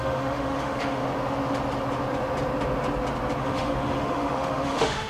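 Blanchard 22K-42 rotary surface grinder's table drive running with a steady hum and a few faint ticks, moving the rotating chuck table in and out on its ways. The hum drops off about five seconds in as the table stops.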